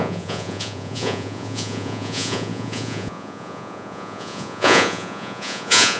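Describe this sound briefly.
A Sharp Healsio countertop steam oven's door being opened and shut and a metal tart pan going in and coming out, as a series of sharp knocks and clicks.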